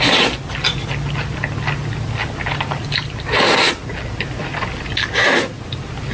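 A person eating noodles: several short, noisy slurps of noodles with wet chewing in between.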